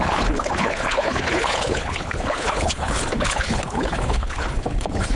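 Water splashing and sloshing around plastic fishing kayaks, with knocks and handling noise, while a hooked wels catfish is fought on a spinning rod.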